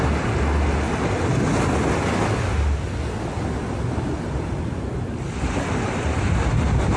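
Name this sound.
ocean waves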